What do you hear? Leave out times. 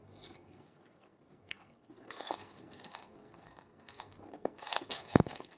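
Crushed ice being crunched and chewed in the mouth, in several bursts of crisp crunching with quieter chewing between.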